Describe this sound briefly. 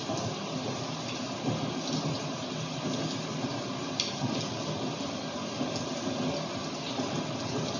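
Steady rain with scattered sharp drops ticking, over a low even rumble.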